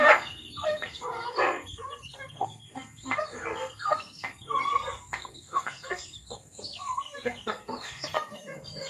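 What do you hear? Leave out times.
Flock of chickens clucking continually while feeding, with a few much louder calls standing out.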